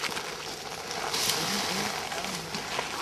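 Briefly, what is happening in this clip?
Outdoor field sound of men guiding an elephant through brush: rustling and light crackles of undergrowth and footsteps.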